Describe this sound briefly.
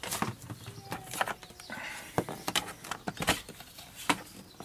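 Campingaz 12-volt cool box being opened and its contents handled: plastic bottles and freezer blocks shifted and knocked against the plastic walls.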